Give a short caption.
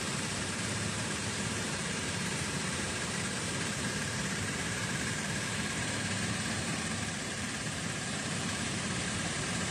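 Small boat engine running steadily while the boat moves, over a continuous even rushing noise.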